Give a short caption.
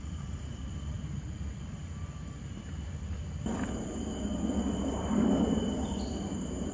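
Forest ambience: insects keep up steady high-pitched trilling over a low rumble.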